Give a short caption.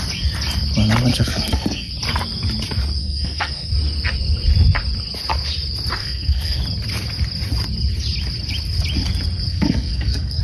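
Steady high insect trilling.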